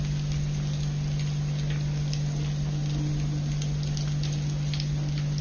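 Donuts frying in vegetable oil on low heat: a soft, steady sizzle with many small scattered pops and crackles, over a steady low hum.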